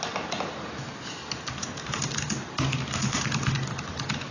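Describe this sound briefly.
Typing on the low-profile chiclet keys of a Dell KM7120W wireless keyboard, with soft quick keystrokes.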